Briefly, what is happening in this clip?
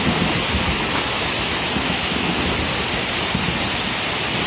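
Steady heavy rain.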